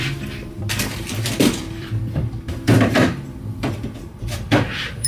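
Woven wooden storage baskets and their lid being set down and handled: a scattered series of light knocks and clacks. Near the end, a loud rustle of a duvet being shaken out.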